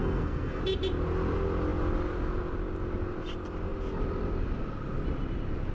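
Road vehicle's engine running steadily with heavy road and traffic rumble, heard from on board while riding; two short clicks about half a second in.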